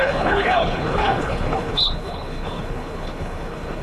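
Distant shouting voices from the field, then a single short, sharp blast of a referee's whistle about halfway through, over a steady open-air background hum.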